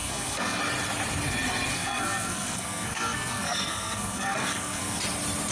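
Two-station circular welding machine running while it welds stainless steel flask bodies: a steady hiss with faint steady whine tones and a few sharp clicks.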